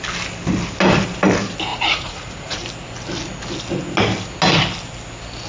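Wooden spoon stirring spaghetti in a nonstick frying pan, scraping and knocking against the pan with a few sharp knocks.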